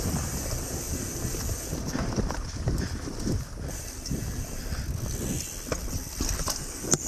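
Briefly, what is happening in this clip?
Wind buffeting the action camera's microphone as a mountain bike rides down a rough dirt trail, the bike rattling over the bumps with sharp knocks from rocks and roots throughout.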